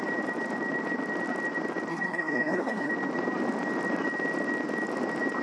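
Helicopter turbine and rotor noise: a steady rushing sound with a constant high whine.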